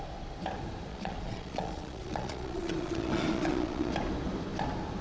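Automatic paging labeling machine for cards and hang tags running, with a sharp click at an even pace a little under twice a second over a steady motor hum. The hum grows louder about halfway through.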